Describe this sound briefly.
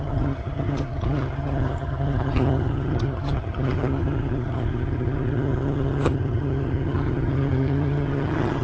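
Kawasaki ZX-10R inline-four engine under way.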